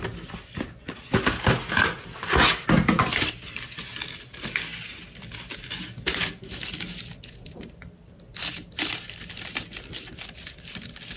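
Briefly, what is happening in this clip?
Cardboard retail packaging being cut and torn open, in irregular bursts of scraping and tearing, the loudest in the first two-thirds.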